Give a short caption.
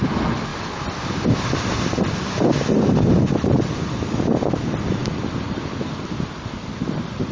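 Wind buffeting the phone's microphone over the steady wash of ocean surf churning into a rocky inlet.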